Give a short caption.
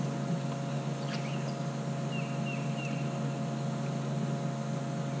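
Steady hum of an electric boat motor running.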